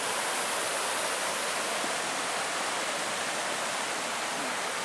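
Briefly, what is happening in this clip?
A mountain stream rushing and tumbling over small cascades and rocks, a steady, even rush of water.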